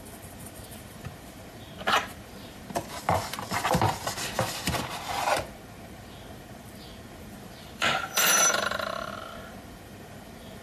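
Small metal mesh sieve tapped and shaken to sift cocoa powder: soft taps and a stretch of light rustling and scraping. About eight seconds in there is a sharp click, then a ringing metal clink that fades over about a second.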